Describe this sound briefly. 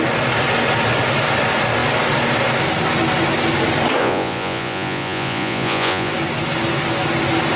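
Steady mechanical hum of kitchen ventilation.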